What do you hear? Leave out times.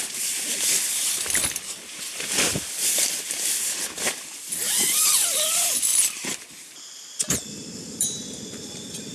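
Nylon tent fabric rustling as gear is shifted around in the tent doorway.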